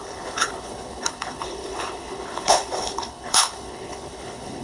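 Small clicks of hands handling a dial test indicator's hinged case, then two sharp clicks a little under a second apart as the case is closed and latched.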